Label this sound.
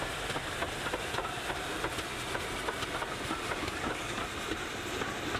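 steam locomotive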